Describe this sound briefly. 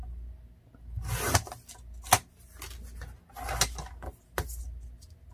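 Scissors snipping paper, with sheets of paper being handled and shifted, in short irregular rustles and snips over a faint low hum.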